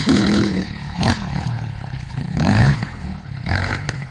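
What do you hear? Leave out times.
Dirt bike engine revving up and down over and over as the motorcycle pulls away.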